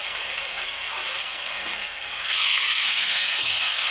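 Cauliflower pieces deep-frying in hot coconut oil, a steady bubbling sizzle that grows louder and brighter about halfway through.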